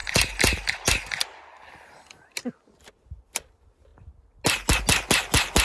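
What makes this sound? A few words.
rifle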